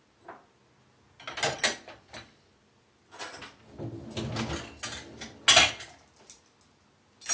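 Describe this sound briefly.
Glasses and glass jars clinking and knocking against a dishwasher's wire rack as they are lifted out, in several short clusters of light clinks.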